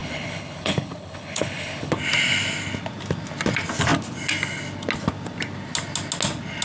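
Handling noise from a camera being adjusted in its mount close to the microphone: irregular clicks, taps and knocks, the loudest about half a second in.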